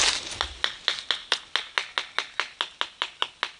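A knife tapped rapidly into the end of a maple sapling to split a slit in it: steady sharp taps with a light metallic ring, about five a second, starting about half a second in after a brief rustle.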